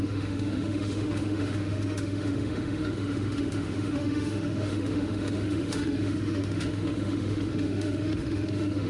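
A steady low hum in the kitchen, with a few faint clicks as a slotted spatula works among the crabs in the pot.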